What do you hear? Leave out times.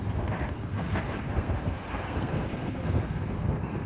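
Lockheed C-130 Hercules' four turboprop engines running steadily as the aircraft rolls out along the runway after landing, with wind buffeting the microphone.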